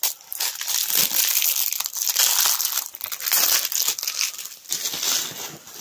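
Plastic shrink wrap being torn open and peeled off a DVD case: a long stretch of dense crinkling and crackling with sharp tearing sounds mixed in.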